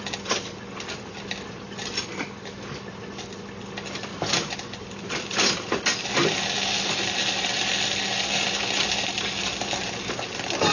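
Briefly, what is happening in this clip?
A spatula clinking and knocking against a pan and other cookware, with a few sharp clatters.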